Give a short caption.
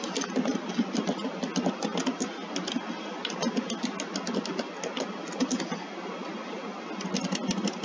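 Typing on a computer keyboard.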